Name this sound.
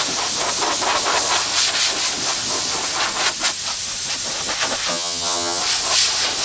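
air blow gun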